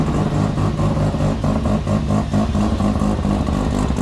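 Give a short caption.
Mazda RX-7 FD3S's turbocharged semi-peripheral-port rotary engine running steadily at idle, loud with a fast, choppy pulse.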